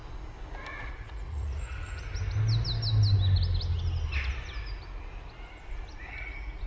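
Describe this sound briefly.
Several songbirds singing, with many short high chirps and quick trills scattered throughout, over a low steady rumble.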